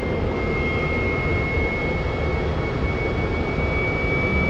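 Turbine engine of a large-scale radio-controlled T-45 model jet running, a steady high whine that slowly rises in pitch over a rushing noise.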